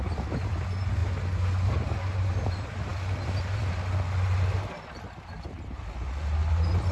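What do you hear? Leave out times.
Komatsu crawler bulldozer's diesel engine running under load as it pushes rocky soil.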